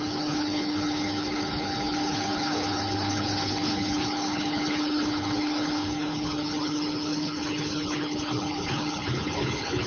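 Fish-feed pellet making machine running under load with a steady motor hum over dense mechanical noise as it mixes feed mash and extrudes pellets. The hum fades near the end, where a few short knocks come through.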